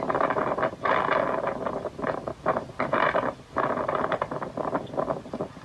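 Strong gusty wind buffeting the microphone, rising and falling in uneven surges with a brief lull a little past halfway.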